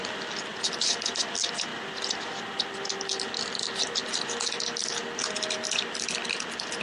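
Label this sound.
paper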